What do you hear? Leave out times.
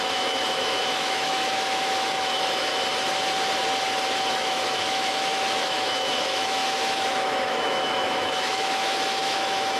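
Two vacuum cleaner motors, an Electrolux UltraFlex and a Kirby G2000 Gsix, running together with a loud, steady whine while their hoses draw against each other through a short piece of pipe.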